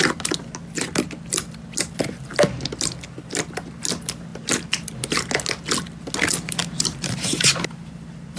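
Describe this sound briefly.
Hands squishing and kneading a large mass of thick slime, giving a steady stream of irregular wet clicks and pops.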